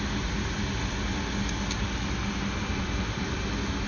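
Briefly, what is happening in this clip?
Amana gas furnace running with the burners lit, its blower motor and draft inducer motor giving a steady hum and rush of air.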